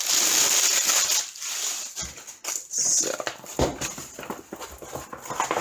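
Clear plastic wrap crinkling and rustling as a rolled diamond painting canvas is handled and slid out of its sleeve, with a sharp knock about three and a half seconds in.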